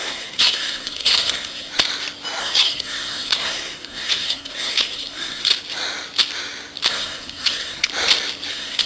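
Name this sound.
footsteps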